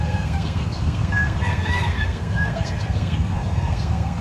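A rooster crowing, over a steady low rumble.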